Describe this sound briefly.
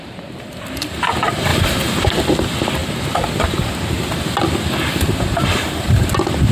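Egg frying in bubbling oil in a black iron wok.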